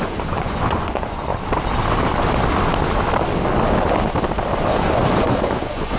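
Wind buffeting the microphone of a moving vehicle, over the rumble of tyres rolling on a gravel road, with frequent small clicks and pops from the stones.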